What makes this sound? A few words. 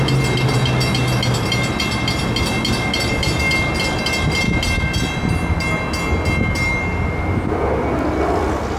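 crossing bell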